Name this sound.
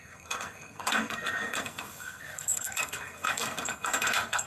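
aviary door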